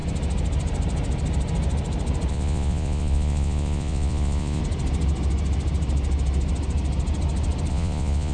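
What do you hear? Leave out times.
Small helicopter's engine and rotors in steady cruise flight, heard from inside the cabin: a loud, constant low drone.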